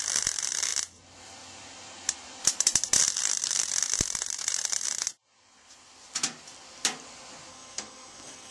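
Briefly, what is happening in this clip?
Wire-feed welder tack-welding sheet steel.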